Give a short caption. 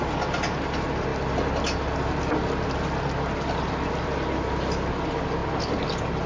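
Fishing boat's engine running steadily at idle, with water washing against the hull and a few light clicks scattered through.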